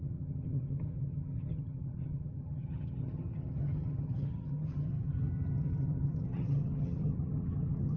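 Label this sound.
car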